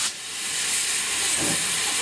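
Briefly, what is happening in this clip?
Steam locomotives venting steam with a loud, steady hiss.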